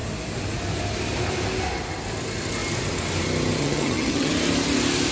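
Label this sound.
car engine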